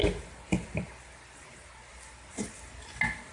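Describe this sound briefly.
Small trophy with a white marble base and glass plaque being handled and knocked against a wooden shelf: a series of sharp clicks and knocks.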